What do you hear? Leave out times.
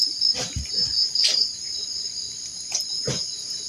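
Crickets chirping in a steady, pulsing high trill.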